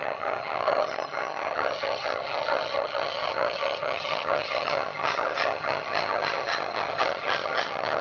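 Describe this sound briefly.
MTH model steam train with a 2-8-0 locomotive running on its track, the freight cars rolling past.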